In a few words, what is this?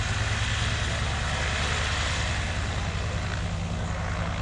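aircraft engine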